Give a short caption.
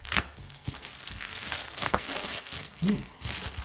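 Plastic mailing bag being torn open and crinkled by hand, with a few sharp rips among the rustling.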